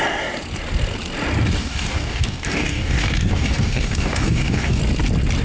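Mountain bike riding over a rocky, rooty trail: tyres rolling on rock and dirt, the bike rattling with many scattered clicks and knocks, and a low rumble that grows heavier from about one and a half seconds in.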